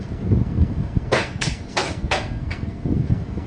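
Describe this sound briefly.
Sharp taps and clicks of a soldering iron tip working on an LCD monitor's T-con circuit board.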